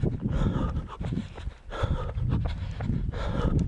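Heavy panting breaths about every second and a half, over a constant rumble of wind and handling on a jostled microphone.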